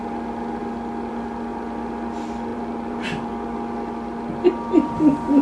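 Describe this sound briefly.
Steady electrical hum with several fixed tones.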